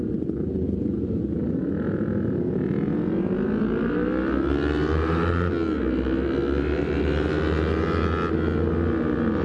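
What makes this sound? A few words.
motorcycle engine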